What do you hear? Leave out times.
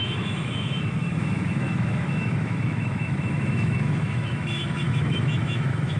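Motorcycle engines and road traffic in a slow motorcycle convoy, heard from a moving bike as a steady dense rumble.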